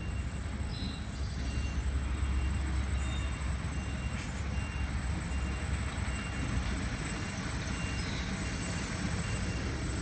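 Garbage truck engine running with a steady low rumble.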